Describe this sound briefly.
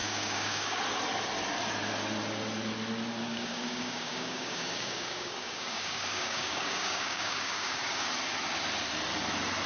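Cars driving past one after another on a wet race track, their engines rising and falling in pitch as they brake and accelerate through the corners, over a steady hiss of tyres on the soaked tarmac.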